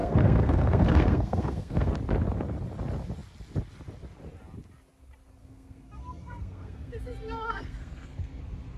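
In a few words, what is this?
wind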